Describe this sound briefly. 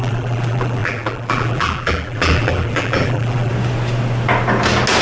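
Metal hand tools being set down and picked up on a workbench: a string of knocks and clanks.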